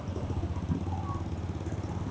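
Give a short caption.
A small engine running steadily at idle, a low rumble with a fast even pulse.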